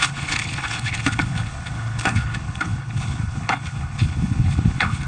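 Metal spatula clicking and scraping against a foil-lined tray and the grill grate as meat is flipped: several sharp, separate clicks a second or so apart, over a steady low drone.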